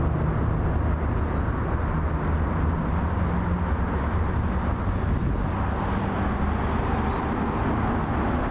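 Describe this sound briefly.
Steady road traffic noise: cars running along a busy multi-lane road, with a low engine hum under a constant rush of tyre and engine noise.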